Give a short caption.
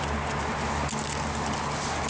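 Light metallic jingling and clicks in an uneven rhythm, from gear carried by someone walking, over a steady low mechanical hum.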